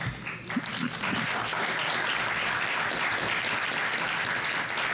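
Audience applauding, building about a second in to steady clapping.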